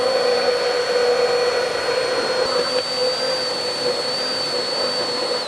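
Hand-held immersion blender running at full speed in a jug of milk, oil, mustard and salt, emulsifying them into egg-free mayonnaise. It makes a steady high whine and winds down with falling pitch near the end as it is switched off.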